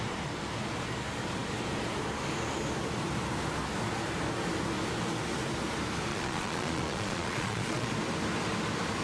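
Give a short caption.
A Boeing 737 jet airliner passing low overhead on approach.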